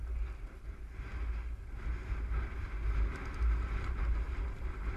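Wind buffeting the microphone of a camera on a mountain bike descending fast through long grass, with the hiss of the tyres swishing through the grass growing louder from about two seconds in.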